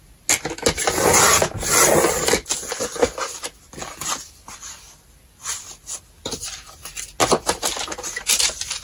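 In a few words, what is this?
paper trimmer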